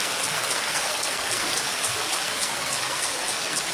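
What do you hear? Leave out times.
Mountain stream flowing over and between rocks: a steady rush of running water.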